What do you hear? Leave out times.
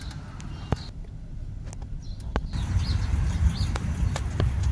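Outdoor street ambience.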